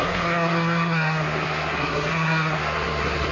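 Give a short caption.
Farm tractor engine running steadily while working the front-end loader, its pitch shifting a little as it moves and lifts.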